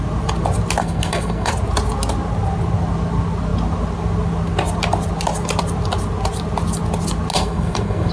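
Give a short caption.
Light clicks and taps at irregular intervals, over a low steady hum.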